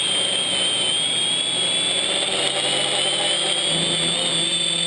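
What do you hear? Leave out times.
FPV quadcopter's electric motors and propellers whining, recorded from the camera on board. A high tone and a set of lower tones waver up and down together as the throttle changes during agile flying.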